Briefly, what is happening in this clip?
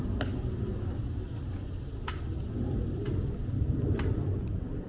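A steady low outdoor rumble.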